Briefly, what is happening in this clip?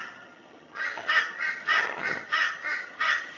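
A bird calling harshly and over and over, with crow-like caws.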